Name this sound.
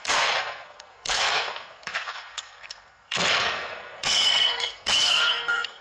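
gunshot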